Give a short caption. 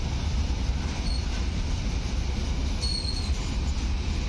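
Freight train of BOXN open-top wagons rolling past, a steady rumble with the wheels clicking and clanking over the rail.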